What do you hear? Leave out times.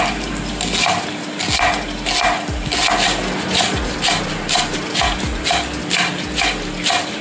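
Large kitchen knife chopping green onions on a wooden cutting board.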